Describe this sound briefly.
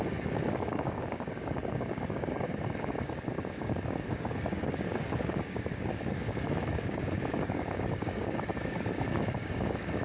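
Motorcycle running on the move, a steady engine hum under rushing wind and road rumble on the microphone.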